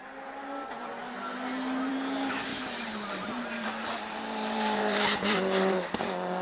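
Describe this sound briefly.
Tuned Mitsubishi Lancer Evolution hillclimb cars at full throttle, their turbocharged 4G63 inline-four engines revving hard. The revs climb and drop back at each gear change, several times over, with a few sharp cracks.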